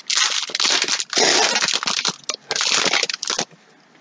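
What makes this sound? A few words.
foil wrapper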